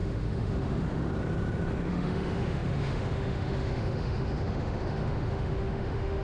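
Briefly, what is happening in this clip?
Engine and tyre rumble heard inside a car driving through city traffic, with a steady hum.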